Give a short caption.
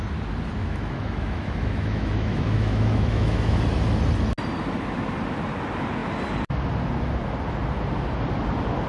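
Steady road traffic going round a busy roundabout, a continuous rumble of car engines and tyres.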